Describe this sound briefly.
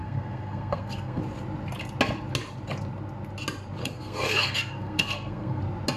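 Steel ladle clinking and scraping against a steel cooking pot and a ceramic bowl as stew is served out.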